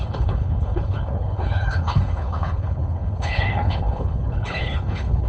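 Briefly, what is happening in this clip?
Young kittens mewing: several short, high-pitched mews.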